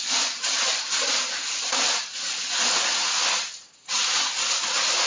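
Packaging rustling and crackling with sharp clicks as a new Yorkville MS-206 tripod boom stand is unpacked and handled. A loud crackle about two seconds in, and a short break just before four seconds.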